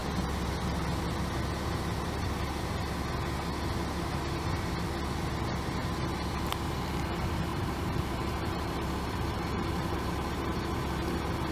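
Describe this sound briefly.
Caterpillar C7 inline-six turbo diesel engine of a 2001 Chevrolet C8500 bucket truck, running steadily.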